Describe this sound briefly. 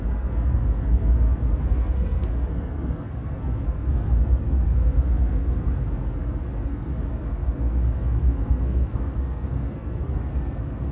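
Ambient noise of an underground transit station.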